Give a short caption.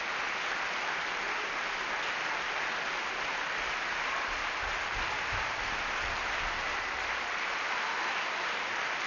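Large audience applauding steadily in a theatre.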